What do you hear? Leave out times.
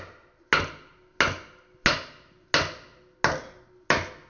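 A hammer pounding a wooden board that is pressed down on food in a pot.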